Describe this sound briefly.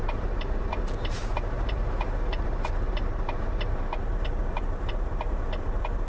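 Semi-truck diesel engine idling, heard inside the cab.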